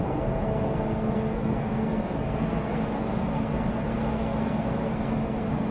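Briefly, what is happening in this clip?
Ro-ro passenger ferry Pride of Hull's engines and machinery running, a steady drone with several steady humming tones.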